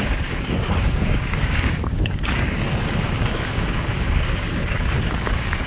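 Wind buffeting the microphone of a camera mounted on a mountain bike descending fast, mixed with the rumble of its tyres over loose dirt and gravel. The higher rushing briefly drops away at the start and again about one and a half seconds in.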